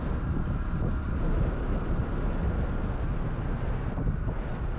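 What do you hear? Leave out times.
Honda 125 cc Cub motorcycle's single-cylinder engine and exhaust running at a steady road speed, with wind rushing over the microphone.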